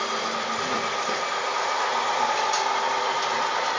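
Steady whine of radio-controlled model excavators' motors at work, several steady tones over a mechanical hiss, with one tone rising slightly about halfway through.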